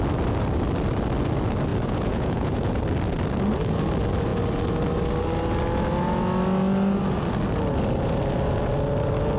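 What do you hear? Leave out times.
The 1970 Porsche 914-4 race car's built 1.7-litre air-cooled flat-four, with straight-piped headers, driven hard.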